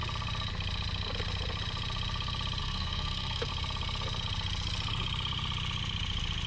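Honda Dio scooter's small two-stroke engine idling steadily, now holding its idle with the original electric fuel valve refitted to the carburettor. It stops abruptly near the end.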